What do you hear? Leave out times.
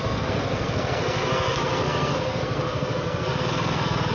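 Heavy motorcycle engine running at low speed.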